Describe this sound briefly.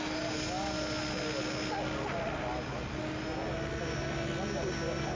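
Radio-controlled model helicopter running on the ground.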